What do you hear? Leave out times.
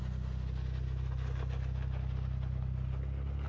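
Ford Bronco's engine pulling the truck up a dirt trail, its pitch rising and falling with the throttle and growing louder as the truck comes close.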